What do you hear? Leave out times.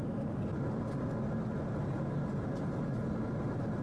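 Steady jet airliner cabin noise at cruise: a constant rush of airflow and engine drone, with a few faint steady hums running through it.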